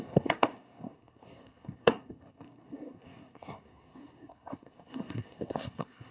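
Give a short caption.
Handling noise from assembling a leather-upholstered power-reclining theater seat: clicks, knocks and rustling as the backrest is fitted onto its side rails. A short lull follows.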